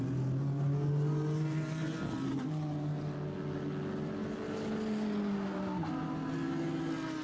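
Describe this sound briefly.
Mercedes-AMG GT3 race cars' naturally aspirated 6.2-litre V8 engines at full racing speed, passing one after another. The engine note keeps rising through the gears and falling on lift-off and downshifts.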